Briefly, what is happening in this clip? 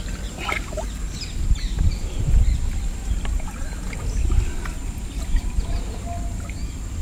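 Shallow muddy water sloshing and trickling as a man wades and works a fishing net by hand.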